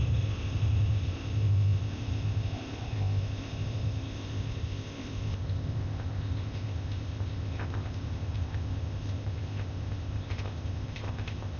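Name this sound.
machine hum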